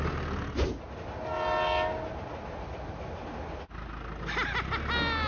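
Train horn sounding: one steady blast that swells and fades about one and a half seconds in, and a second blast that falls in pitch near the end, over a steady low drone, with a sharp click about half a second in.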